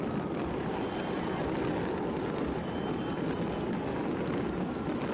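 Continuous rolling rumble of a fireworks barrage, with short crackles now and then.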